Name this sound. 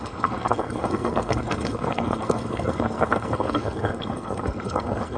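boiling soup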